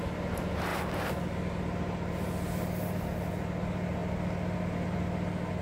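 Steady low mechanical hum with a faint steady tone, with a brief soft rush about half a second in.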